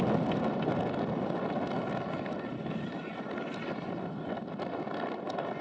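Rally car engine running hard on a gravel stage, loud at first and then fading as the car draws away, leaving a fainter, steady engine note from the distance.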